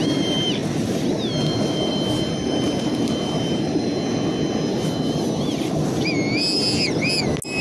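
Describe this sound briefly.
C-Scope Metadec 2 metal detector giving target tones as it is passed over a dug hole.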